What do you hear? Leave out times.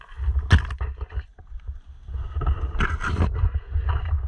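Footsteps along a woodland dirt path and leaves and branches brushing against clothing and a body-worn action camera, with a low rumble from the camera jostling and a few sharp snaps or knocks.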